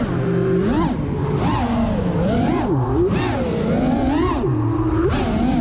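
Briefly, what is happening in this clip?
FPV quadcopter's electric motors and propellers whining, the pitch swooping up and down over and over as the throttle changes, over a steady rush of air.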